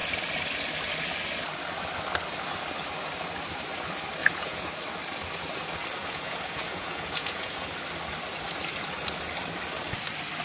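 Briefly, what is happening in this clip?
Chicken stew sizzling and simmering in a cast-iron pot over a fire: a steady hiss with occasional sharp pops.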